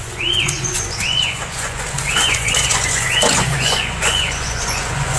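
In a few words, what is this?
bird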